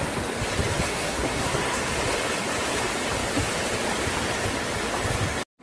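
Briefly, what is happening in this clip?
Swift, muddy river rushing steadily over rocks, with wind buffeting the microphone in low rumbles.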